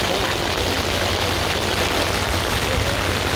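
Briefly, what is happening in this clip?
Steady rain falling, pattering on an umbrella held over the microphone.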